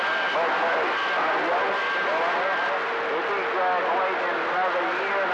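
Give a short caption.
CB radio receiver audio on channel 28: garbled, hard-to-make-out voices of distant stations coming through a hiss of static, with steady whistle tones over them.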